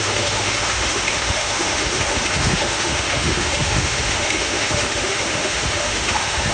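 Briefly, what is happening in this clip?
Steady trickling water of a koi pond, with a faint low hum underneath.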